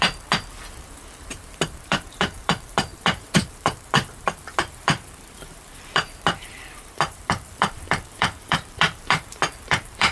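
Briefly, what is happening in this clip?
Gransfors Bruk Large Swedish Carver axe hewing a split cherry spoon blank on a chopping stump.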